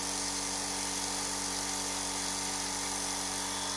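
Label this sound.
air compressor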